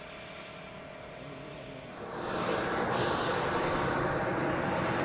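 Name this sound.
model jet turbine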